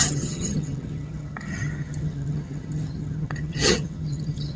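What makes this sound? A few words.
blade in husk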